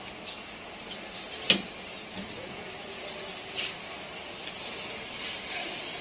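Plywood storage lid of a steel double bed being lifted open on its gas struts, with one sharp knock about one and a half seconds in and a few lighter clicks of wood and metal.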